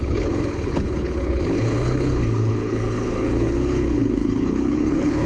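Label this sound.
motorcycle engine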